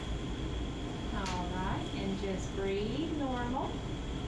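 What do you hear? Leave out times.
Steady hum with a constant high-pitched whine throughout.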